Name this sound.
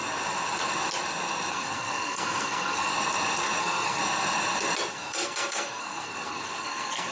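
metal scraper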